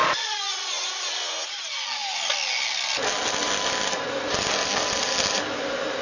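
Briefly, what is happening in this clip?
Metalworking power tools at work on sheet steel: a motor whining up and down in pitch.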